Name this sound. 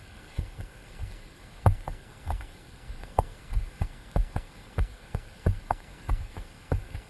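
footsteps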